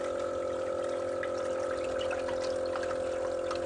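Julabo ED immersion circulator running: its circulation pump motor gives a steady hum while stirring the water bath, with a light trickling and churning of water.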